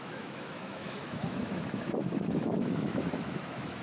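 Town-centre traffic noise with a motor vehicle going by, louder for a second or two in the middle, over a steady background hum.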